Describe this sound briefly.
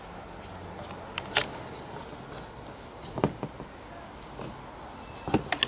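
Hard plastic puzzle pieces knocking and clicking together as the cubies of an 18 cm cube are handled and fitted onto its modified core. About a dozen scattered sharp clicks sound over a steady low background noise.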